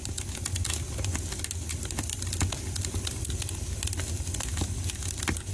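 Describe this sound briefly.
Fire crackling: dense, irregular pops and snaps over a steady low rumble.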